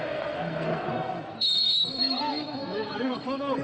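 A referee's whistle blown once, short and high, about one and a half seconds in. Before and after it, players shout to each other across a nearly silent, crowdless stadium.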